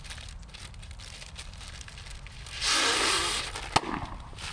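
Paper napkin crinkling as it is unfolded, then a loud nose-blow into it about two and a half seconds in, lasting about a second. A sharp click follows just after, then a shorter, softer rush of breath.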